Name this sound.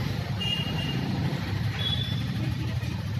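engine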